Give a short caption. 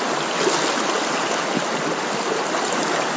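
Steady rush of river current flowing around a drifting boat, with a few faint knocks.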